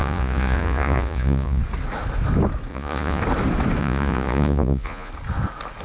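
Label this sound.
mountain bike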